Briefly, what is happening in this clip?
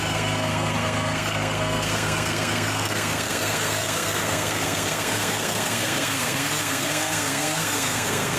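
Two-stroke chainsaw mounted on a homemade firewood processor, running at high revs and bucking a log.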